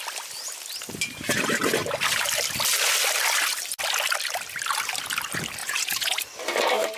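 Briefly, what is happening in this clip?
Water splashing and dripping in a steel basin as cleaned fish are washed by hand, lifted out and dunked back, in irregular surges.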